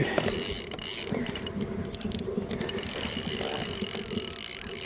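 Spinning fishing reel clicking and ticking as line is reeled in, a rapid irregular run of small mechanical clicks.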